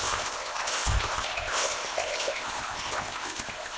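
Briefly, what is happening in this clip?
A small bubbling brook, water trickling and babbling steadily.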